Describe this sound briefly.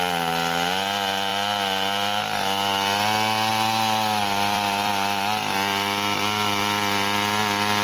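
Vintage Stihl Contra two-stroke chainsaw idling steadily.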